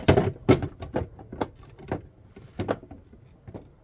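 A string of irregular hard plastic knocks and clicks as the lid of a Kuvings REVO830 slow juicer is pushed down and twisted on its juicing bowl, not yet locking into place.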